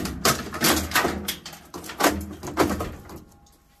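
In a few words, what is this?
washing machine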